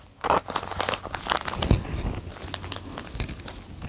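Plastic binder pages and photocards rustling and crinkling as cards are handled and slid into place, with small scattered clicks and taps.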